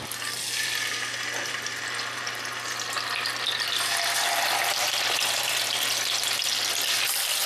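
Walleye fillets sizzling in hot oil in a frying pan as they are laid in. The sizzle builds and flares louder near the end.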